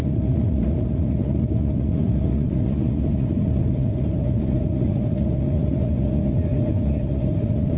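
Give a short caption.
Steady jet cabin noise inside a Boeing 767-400ER in flight.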